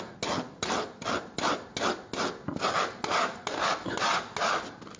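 Large hand rasp drawn in quick, even strokes across a saddle knee-roll block, about two to three scraping strokes a second, shaving the roll to shape.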